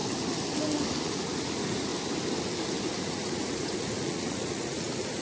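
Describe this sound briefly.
Muddy flash-flood water rushing over gravel and stones in a wadi bed, a steady even rush.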